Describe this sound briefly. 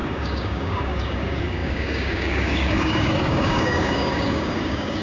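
Small electric utility cart passing close by.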